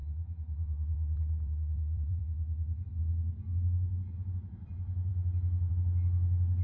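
Diesel locomotive engine rumbling low and pulsing, growing louder about halfway through as it notches up its throttle.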